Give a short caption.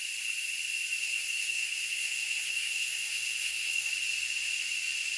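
Steady, high-pitched insect drone: one unbroken tone over a hiss.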